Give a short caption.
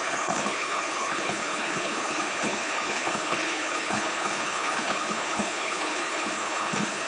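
Electric hand mixer whipping egg whites and sugar into a meringue in a glass bowl.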